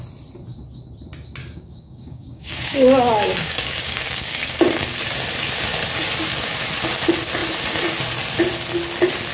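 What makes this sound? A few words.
frying food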